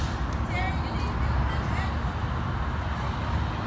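Steady low outdoor background rumble, with a few faint short chirp-like sounds about one to two seconds in.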